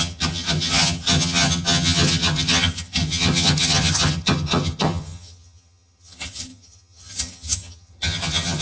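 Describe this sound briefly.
Flat-head screwdriver scraping thick, rough rust off a steel cleaver blade in rapid rasping strokes.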